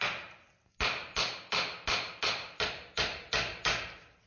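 Hammer blows on the rusty rear hub and brake drum of a 1933 Ford banjo rear axle, each strike ringing briefly with a metallic clang. The blows come in a steady run of about three a second after a short pause near the start.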